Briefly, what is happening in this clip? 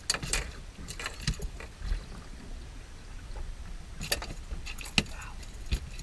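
Scattered light clicks and knocks as a landed smallmouth bass and fishing tackle are handled on a small fishing boat's deck, over a low steady rumble of wind and water.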